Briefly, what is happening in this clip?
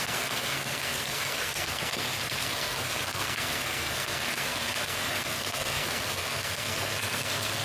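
Steady rain falling, an even hiss with scattered small drip ticks.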